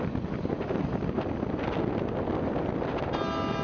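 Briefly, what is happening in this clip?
Passenger train rolling along with a steady rumble of wheels and wind, heard from beside an open coach window. The train's horn sounds two long blasts, a chord of several notes.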